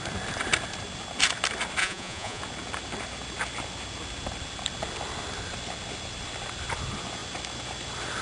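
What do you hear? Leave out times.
A ridden horse trotting on a sand arena: hoofbeats in the sand, with occasional sharper clicks.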